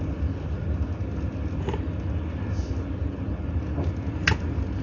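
Small parts of a Hexbug drone kit being handled during assembly: a faint click about two seconds in and a sharper click near the end, over a low steady hum.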